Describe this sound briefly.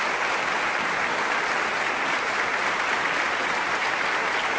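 Concert-hall audience applauding steadily.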